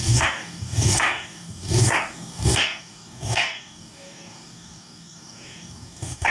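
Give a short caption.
Kitchen knife cutting through fresh ginger and knocking on a wooden cutting board.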